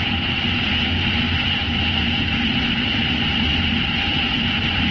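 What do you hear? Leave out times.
Motorcycle engine running at a steady speed with wind and road noise, heard from a camera mounted on the motorcycle itself.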